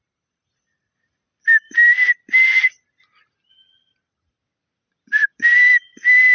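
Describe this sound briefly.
A man whistling bird-like calls to draw a response from birds.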